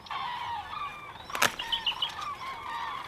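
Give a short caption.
Birds calling outdoors, many short arching calls overlapping throughout, like a flock of fowl. A few sharp knocks stand out.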